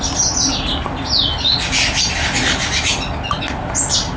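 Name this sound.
finch chick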